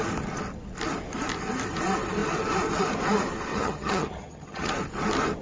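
Small spinning reel being cranked, a faint mechanical whirring with a few short pauses, as a hooked carp is reeled in.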